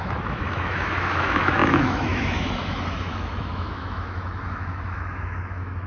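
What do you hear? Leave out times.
Cars driving past on a multi-lane road over a railroad crossing, each swelling up and fading away.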